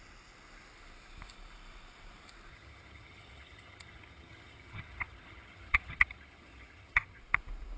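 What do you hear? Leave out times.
Snowboard sliding and scraping over groomed corduroy snow: a steady hiss that swells louder several times, with sharp clicks and knocks scattered through it.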